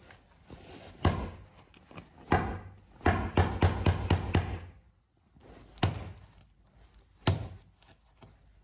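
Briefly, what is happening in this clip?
A hammer striking a rusted bolt in a snowplow's cutting edge to knock it out: a few single sharp blows and two quick runs of about seven blows each.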